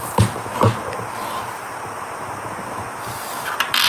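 Two sharp knocks about half a second apart, with a brief ringing: a small spent bullet striking a hard tabletop. A lighter click follows near the end.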